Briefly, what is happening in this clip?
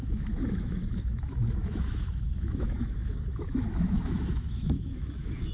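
A kayak moving through marsh water, with uneven splashes of water against the hull. A steady low rumble of wind on the microphone runs underneath.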